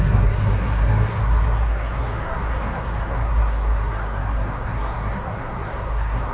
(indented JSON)
{
  "title": "Innsbrucker Straße, Magdeburg - Cars, birds, leaves, background highway",
  "date": "2018-12-23",
  "description": "Dead end side street, Tascam-DR07. Normalization, very light compression, noise removal.",
  "latitude": "52.11",
  "longitude": "11.61",
  "altitude": "57",
  "timezone": "Europe/Berlin"
}